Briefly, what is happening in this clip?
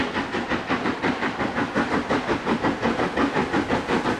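Steam locomotive 46100 'Royal Scot', a three-cylinder 4-6-0, approaching under steam.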